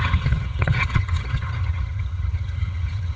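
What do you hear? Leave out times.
Mountain bike descending a rough dirt trail: a steady low rumble of wind and vibration on the bike-mounted camera, broken by frequent knocks and rattles as the bike hits bumps and roots.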